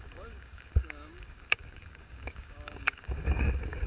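Kayak paddling in the rain: paddle and water sounds with a swell of low rumbling near the end, a knock about a second in, and scattered sharp ticks of raindrops hitting the camera. A few faint voice-like calls sound in the first second and a half.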